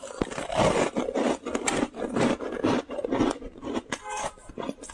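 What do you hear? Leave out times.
Chewing and crunching a block of pink shaved ice close to a clip-on microphone: dense, crisp crackling crunches bite after bite, with a few short pauses.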